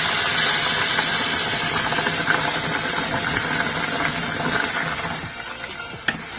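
Hot pan hissing and sizzling as coconut milk is poured over mango and dry fish frying in coconut oil. The sizzle fades gradually over several seconds as the milk cools the pan. A wooden spatula stirs the curry near the end, with a few light knocks.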